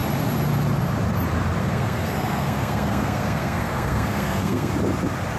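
Road traffic: cars and SUVs driving past close by on a multi-lane road, a steady noise of engines and tyres on asphalt.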